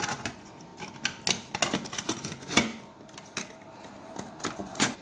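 Irregular clicks and knocks of a switch base and wires being handled and seated into the sheet-metal box of a double-pole iron-clad main switch.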